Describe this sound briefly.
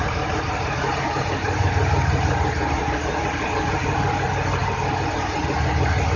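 A diesel train engine idling at a standstill.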